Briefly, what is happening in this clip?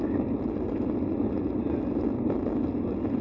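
Jet airliner's engines at takeoff power during the takeoff roll, heard inside the cabin as a loud, steady, even noise mixed with runway rumble.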